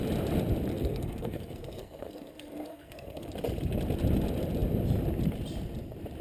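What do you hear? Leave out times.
Mountain bike ridden fast down a dirt singletrack: wind rushing over the camera's microphone and the bike rattling over bumps and roots.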